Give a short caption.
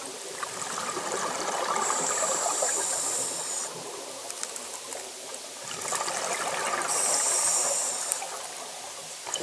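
Scuba breathing through a regulator underwater.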